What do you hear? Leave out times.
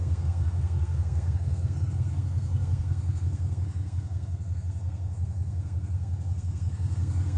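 Camaro SS's 6.2-litre LT1 V8 idling steadily through freshly fitted 1 7/8-inch long-tube headers, with a deep, even pulse.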